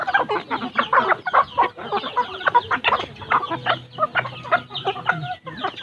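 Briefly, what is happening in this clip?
A flock of domestic chickens clucking continuously while they peck at feed on the ground.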